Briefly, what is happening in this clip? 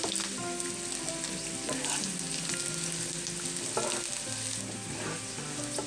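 Whole garlic cloves sizzling in olive oil in a nonstick frying pan, with scattered clicks of stirring.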